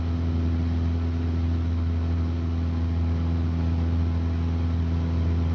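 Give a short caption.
Aircraft cabin noise: a steady, unchanging engine drone with a deep hum and several steady tones above it.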